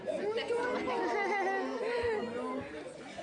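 Overlapping chatter of several voices, children and adults talking at once, in a large room.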